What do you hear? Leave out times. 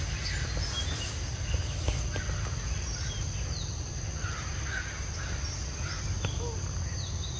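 Forest ambience: insects keep up a steady high drone, with scattered short chirps over it and a low steady rumble underneath.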